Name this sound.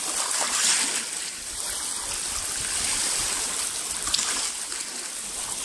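lake waves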